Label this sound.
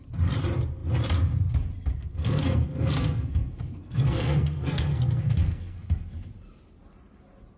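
drawer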